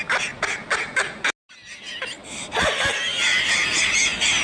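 A person laughing in quick pulses. After a short break, a high-pitched squealing sound wavers on.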